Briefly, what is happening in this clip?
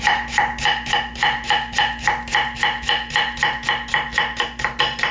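Kitchen knife rapidly julienning Korean radish on a thick wooden chopping board.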